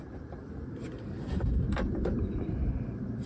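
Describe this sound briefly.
New steel hood hinge and its bolt clicking and knocking against the car's body as the hinge is positioned by hand and the front bolt is started: a scattering of sharp metallic taps.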